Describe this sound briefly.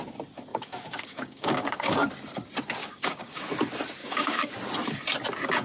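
Irregular plastic clicks, knocks and rattles of a Lexus CT's factory radio unit being wiggled and pulled forward out of the dash by hand, with a few sharper knocks along the way.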